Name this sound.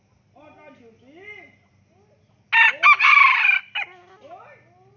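junglefowl rooster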